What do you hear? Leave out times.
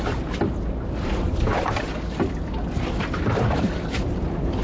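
Handling noise from picking fish out of a nylon trammel net in a woven bamboo basket boat: irregular rustles, taps and knocks over a steady low rumble.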